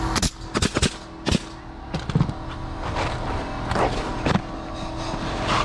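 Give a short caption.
DeWalt roofing nailer firing into asphalt shingles in quick bursts of sharp shots, several runs of them spread through, over a steady mechanical hum.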